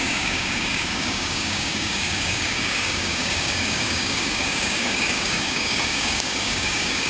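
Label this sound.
freight train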